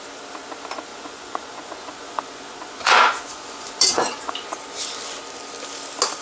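Kitchenware knocks and clatter: a sharp clunk about three seconds in, another about a second later and a lighter one near the end, with faint clicks between.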